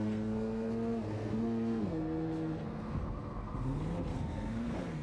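Car engine accelerating hard, its pitch climbing and dropping sharply twice as it shifts up a gear, then revving up and down in the second half.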